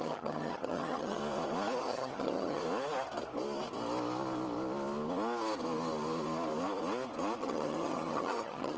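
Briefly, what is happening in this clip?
Yamaha YZ250 two-stroke engine being ridden hard, its pitch rising and falling constantly as the throttle is worked and gears change.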